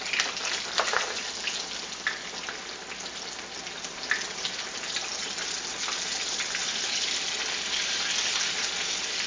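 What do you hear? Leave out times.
Floured raw chicken breast pieces frying in hot oil in a cast-iron skillet.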